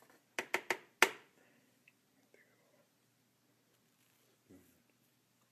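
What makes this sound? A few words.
spoon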